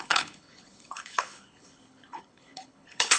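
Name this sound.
tool handling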